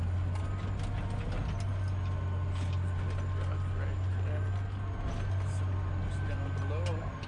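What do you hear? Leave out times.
Caterpillar D10T bulldozer heard from inside its cab.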